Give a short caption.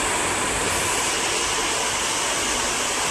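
Row of cold spark machines firing their spark fountains with a loud, steady hissing rush.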